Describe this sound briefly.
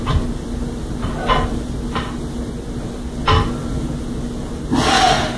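A weightlifter's short, sharp breaths as he braces over a barbell for a deadlift.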